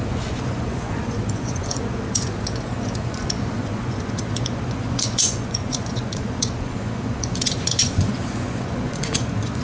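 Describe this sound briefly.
Scattered light metal clicks and clatters of small aluminium robot-kit beams, brackets and screws being handled and screwed together with a small screwdriver.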